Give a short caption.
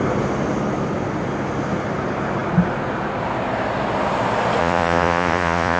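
Helicopter flying over.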